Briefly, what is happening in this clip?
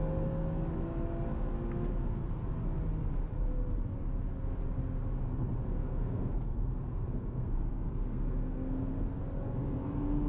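Porsche 981 Cayman S 3.4-litre flat-six accelerating, heard from inside the cabin.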